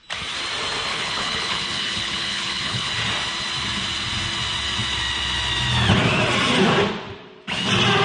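Sears Craftsman 20-volt cordless drill running a Starrett 3-inch hole saw into the side of an old insulated ice box, giving a steady motor whine. Near the end it drops in pitch under load, stops for a moment, then starts cutting again.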